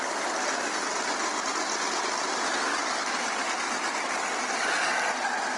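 A pack of winged sprint cars running together around a dirt oval: a loud, steady blur of many racing engines.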